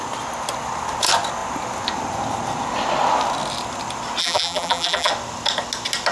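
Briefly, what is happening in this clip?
Small flathead screwdriver clicking against the metal foot peg and its mount as it is wiggled in the pivot-pin hole to line the parts up. A few scattered clicks come first.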